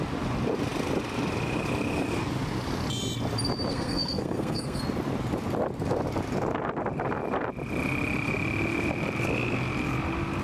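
Street traffic: cars and other motor vehicles running and passing in a steady din, with a couple of short high-pitched tones about four seconds in.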